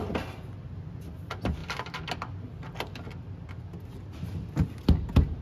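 Trailer's slide-out outdoor kitchen tray being pushed back into its compartment on metal drawer slides, with a short sliding rattle at the start and a few latch clicks. Three sharp thumps near the end as the compartment door is shut and latched.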